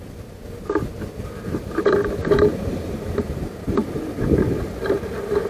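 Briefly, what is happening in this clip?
House sparrows pecking and shuffling on a wooden feeder tray: irregular light taps and scratches on the wood from beaks and feet among the seed.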